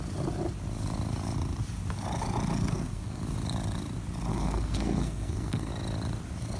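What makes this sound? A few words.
cat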